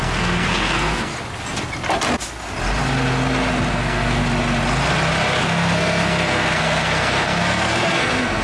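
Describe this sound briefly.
Diesel engine of heavy earthmoving machinery running loudly.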